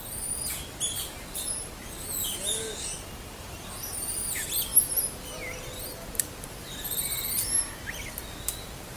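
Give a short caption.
Small animals chirping: many quick high-pitched chirps and whistles that sweep up and down in pitch.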